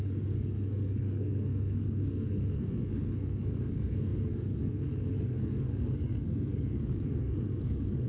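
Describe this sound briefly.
ATR turboprop airliner's engines and propellers droning steadily in flight, heard from inside the cabin beside the propeller: a loud, even drone with a deep, constant hum from the blades.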